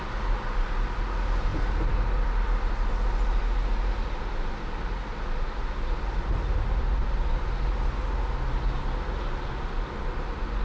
all the mornings of the ... - feb 15 2013 fri
Maribor, Slovenia, 15 February 2013